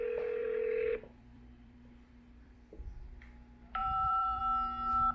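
Telephone tones heard over a phone line while a transferred call waits to be answered: a steady ringing tone for about two seconds at the start, then, after a pause, a second steady two-pitch telephone tone lasting about a second.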